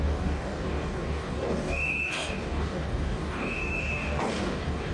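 A locomotive turntable rotating under load, with a steady low rumble. A high metallic squeal comes twice, each about half a second long, and a sharp clank follows each squeal.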